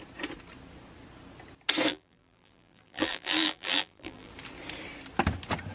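Cordless drill driving a Torx screw into a plywood mounting board in short bursts, once about one and a half seconds in and three times in quick succession around three seconds in, with a low thump near the end.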